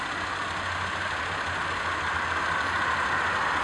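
A vehicle engine idling steadily over road traffic noise, with the traffic swelling a little about halfway through as a car approaches.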